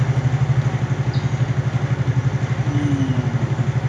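A small engine idling steadily with an even low pulse of about ten beats a second.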